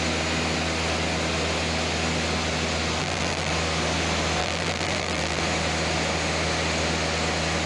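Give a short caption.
Cessna light aircraft's piston engine and propeller heard from inside the cabin in cruise, a steady loud drone with a low hum and a wide rushing noise.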